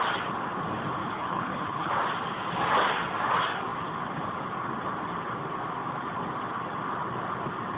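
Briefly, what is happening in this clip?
Steady road and tyre noise inside a car cruising at about 80 km/h on wet asphalt.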